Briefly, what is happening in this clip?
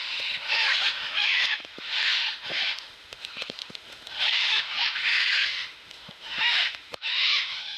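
Macaws squawking.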